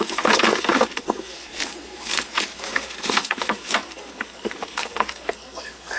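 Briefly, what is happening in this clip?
Irregular clicks, knocks and rustling of fishing gear being handled: a wire-framed mesh keep net of cutlassfish and a hard plastic tackle box, with fish tongs at work.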